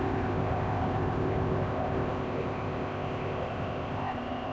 Gare du téléphérique de la Bastille le moteur au cours de la montée des cabines, les bruits de la circulation, les voix dans la file d'attente.